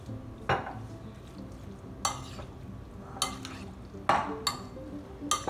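Metal spoon clinking against a small glass relish jar and a ceramic mixing bowl while relish is spooned out and stirred into potato salad: about seven sharp, irregular clinks.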